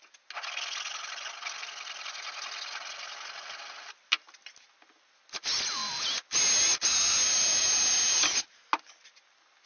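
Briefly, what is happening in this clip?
Metalworking on a small brass fitting clamped in a bench vise. There are two stretches of steady high-pitched noise.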